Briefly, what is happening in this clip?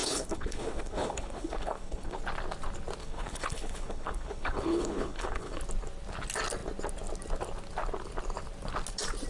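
Close-miked eating of spicy Korean bibim noodles: thin noodles slurped up, with a few loud slurps, and steady wet chewing and mouth clicks in between.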